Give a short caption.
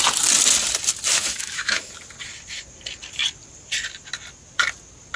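Dry grass and twigs rustling and crackling as they are handled and packed under a cooking pot to start a wood fire.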